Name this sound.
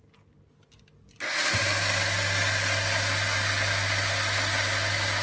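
blade grinder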